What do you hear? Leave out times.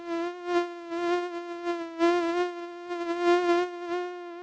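Common house mosquito (Culex pipiens) whining in flight: one steady, buzzy high note that wavers slightly in pitch and swells louder and softer many times over.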